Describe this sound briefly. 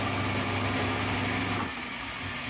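Milling machine running, its cutter machining tooth slots in a cast pulley.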